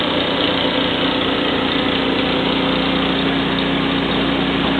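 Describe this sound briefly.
Two-stage petrol snowblower engine running steadily under load while the machine is steered and driven forward, its pitch shifting slightly.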